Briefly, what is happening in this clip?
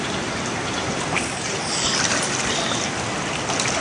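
Steady rush and splashing of swimming-pool water, stirred by kicking mermaid-tail fins.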